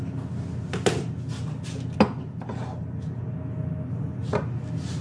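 Three sharp clacks of small hard objects knocking, the loudest about two seconds in, over a steady low hum, with a short hiss near the end.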